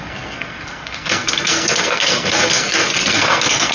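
Keys and the metal door of an apartment cluster mailbox clicking and rattling as it is unlocked and opened, a quick run of sharp metallic clicks starting about a second in.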